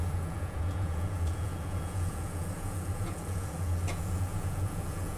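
Rice frying in ghee in a steel pot, sizzling faintly as cauliflower florets are stirred in, with a few light scrapes of a steel spoon. A steady low hum sits under it throughout.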